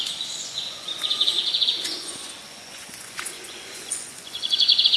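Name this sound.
animal calls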